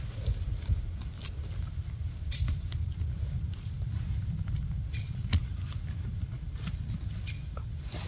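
Rustling and crackling in forest-floor leaf litter and twigs, a scatter of light snaps and clicks over a low rumble, with a few brief high chirps.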